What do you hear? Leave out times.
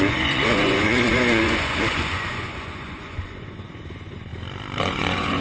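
Motocross bike engine heard from on board, revving hard up and down as the rider works the throttle.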